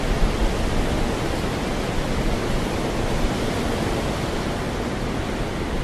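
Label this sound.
wind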